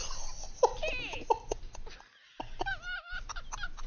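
A man laughing hard: loud, breathy bursts of laughter and gasps, with a short break about two seconds in before the laughing picks up again.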